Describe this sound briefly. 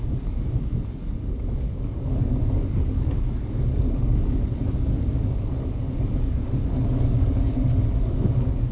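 Steady low rumble of wind buffeting a GoPro's microphone and tyre noise from a bicycle riding through snow.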